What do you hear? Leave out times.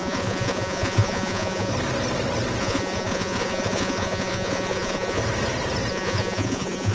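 Helicopter turbine and rotor noise, a steady mechanical drone.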